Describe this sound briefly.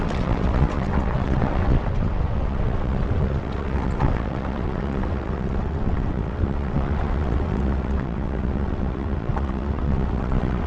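Vehicle engine running steadily while riding, with a low hum, and wind buffeting the microphone.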